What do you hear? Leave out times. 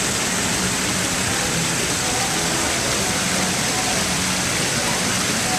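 Steady rushing of running water at an indoor fish pool's water feature, with faint voices in the background.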